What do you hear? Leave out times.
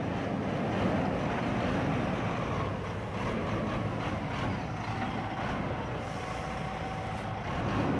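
Semi truck's diesel engine running steadily.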